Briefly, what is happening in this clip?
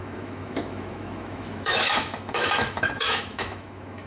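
Metal utensil scraping and clinking against a metal pan as cooked food is scraped out onto a plate.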